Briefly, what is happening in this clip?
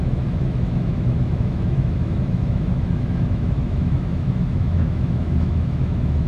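Steady low rumble of a Metrolink commuter train rolling along the track, heard from inside the passenger car.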